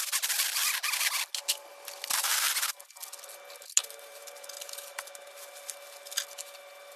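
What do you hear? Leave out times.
Sped-up sound of clearing overgrown weeds and vines by hand.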